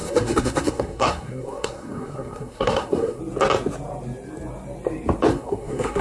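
A serrated knife cutting through rolled fondant icing, its tip scratching and tapping on the surface beneath in short, irregular strokes.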